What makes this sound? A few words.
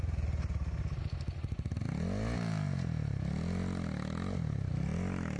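motorcycle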